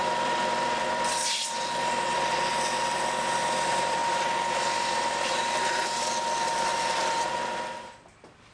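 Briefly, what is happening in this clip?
Benchtop belt sander running, with a steady whine, as a wooden block is held against the moving belt and sanded.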